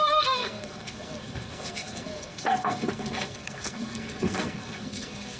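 A short animal call with falling pitch at the start, then scattered sharp taps and knocks, the loudest a little under three seconds in.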